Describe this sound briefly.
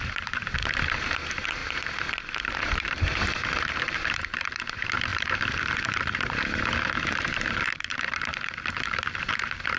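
Dirt bike being ridden along a muddy trail, heard from its on-board camera: engine running steadily under a constant noisy rush with many small clicks and rattles.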